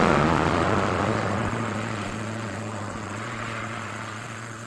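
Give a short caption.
A 1957 Mercury Monterey with a 1968 Lincoln 460 V8 drives past.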